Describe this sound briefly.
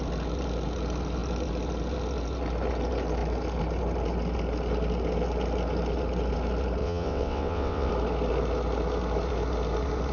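Benchtop drill press running, its twist bit drilling through a rusty metal plate.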